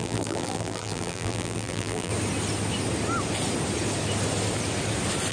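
Outdoor lakeside ambience: wind on the microphone as a steady low rumble and hum, with a few faint clicks.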